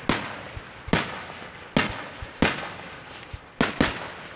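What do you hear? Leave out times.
Aerial firework shells bursting, more than a dozen sharp bangs at irregular intervals, some in quick pairs, each trailing off in a short echo.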